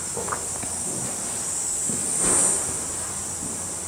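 Steady high-pitched insect chirring, swelling briefly about halfway through, with a few soft footsteps on a bare floor.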